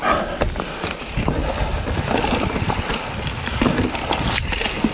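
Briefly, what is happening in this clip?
Mountain bike riding over dry, rooty forest singletrack: tyres rolling over dirt, leaves and roots with a steady run of rattling clicks and knocks from the bike, and a low wind rumble on the microphone.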